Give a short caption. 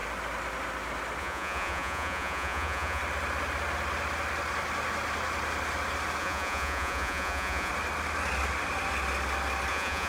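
JNR DD51 diesel-hydraulic locomotive running under power as it slowly hauls a C58 steam locomotive past, a heavy low rumble with a steady rushing hiss.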